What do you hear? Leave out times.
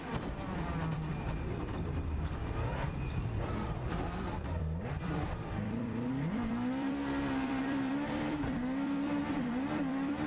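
Rally car engine at high revs, heard from inside the cabin.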